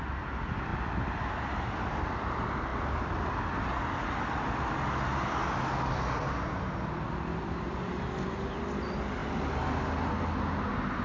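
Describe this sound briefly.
Cars driving past on a city street: a steady traffic rumble, with engine notes that rise and fall as vehicles speed up and slow down.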